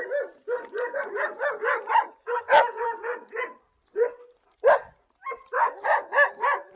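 Kangal shepherd dogs barking in rapid runs of several barks a second, with short breaks, at something they have spotted.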